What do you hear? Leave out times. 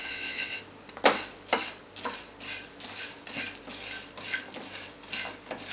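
Whole dry spices being dry-roasted in a steel pan and shaken and tossed: a steady scraping rasp.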